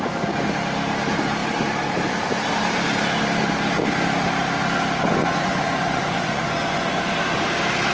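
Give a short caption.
Engine and road noise inside a moving auto-rickshaw, running steadily through city traffic.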